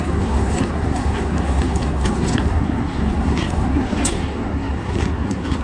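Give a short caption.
Defrosted freezer frost being bitten and chewed: a continuous run of small crisp crunches with a couple of sharper cracks, over a steady low hum.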